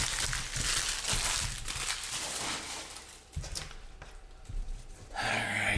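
Foil trading-card pack wrappers crinkling and cards rustling as they are handled, with small clicks and crackles; the rustling fades out about three seconds in, leaving only a few faint handling sounds.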